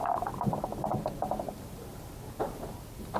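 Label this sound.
backgammon pieces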